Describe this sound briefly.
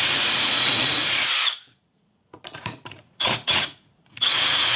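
Milwaukee 18-volt cordless drill boring pocket holes through a Kreg K4 pocket-hole jig, with a steady high motor whine.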